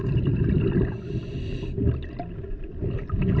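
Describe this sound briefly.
Scuba diver breathing underwater through a regulator.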